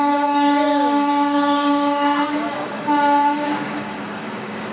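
Indian Railways train horn: a long blast that ends about two and a half seconds in, then a short second blast. After it comes the steady running noise of the train.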